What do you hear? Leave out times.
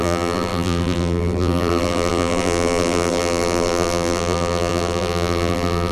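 Small boat outboard motor running steadily at slow trolling speed, with an even engine drone throughout.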